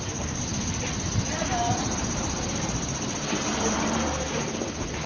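Insects trilling: a steady, high-pitched buzz with a fast, even pulse that holds unbroken, over faint outdoor background.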